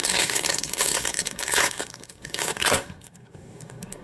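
Foil wrapper of a baseball card pack crinkling and tearing as it is handled and torn open, with one sharp, loud crackle about three seconds in before it goes fairly quiet.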